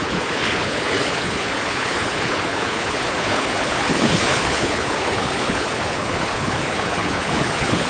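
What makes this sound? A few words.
ocean surf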